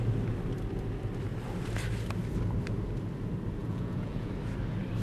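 Steady low rumble of a car's engine and tyre noise heard from inside the cabin while driving, with a couple of faint clicks about two seconds in.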